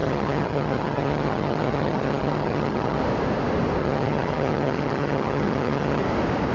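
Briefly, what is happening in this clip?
Pacific Ocean surf breaking on the beach and around offshore rocks: a steady, even roar of waves.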